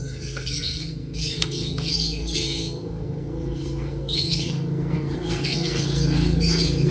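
Birds chirping over and over in short, high calls, above a steady low hum that gets louder about five and a half seconds in.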